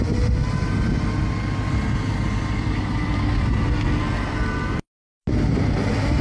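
Wheel loader's diesel engine running, a steady low rumble with a faint whine above it. The sound drops out for a moment about four and a half seconds in, and again near the end.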